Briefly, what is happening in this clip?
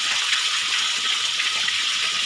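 Boiled chicken pieces frying in hot oil in a wok.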